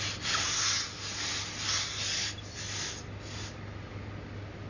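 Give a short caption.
Steam iron pressing suit trousers.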